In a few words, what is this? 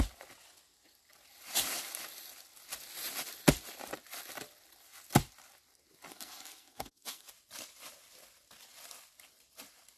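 hoe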